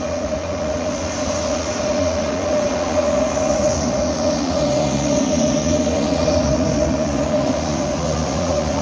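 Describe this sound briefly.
Passenger trains moving through a station: a steady rail rumble with a thin, slowly falling wheel squeal.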